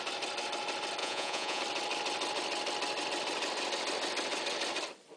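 Toyota Super Jeans J34 electric sewing machine running at steady speed, stitching through thin leather, with a fast, even needle beat over a steady motor whine. It stops suddenly about five seconds in.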